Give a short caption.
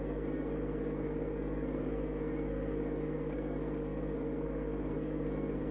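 Kubota B2601 compact tractor's three-cylinder diesel engine idling steadily.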